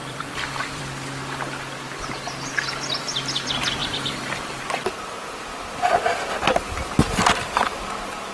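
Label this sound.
lake ambience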